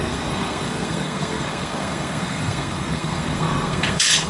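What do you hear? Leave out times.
A metal spoon stirring caramelizing bananas in a metal pot on a gas burner.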